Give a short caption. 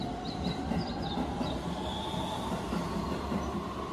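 Keihan 3000-series electric train pulling out of a station and picking up speed.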